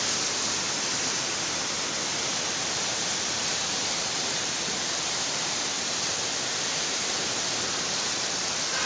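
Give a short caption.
The Neelum River in flood, its fast, churning muddy water rushing in a steady, unbroken wash of noise.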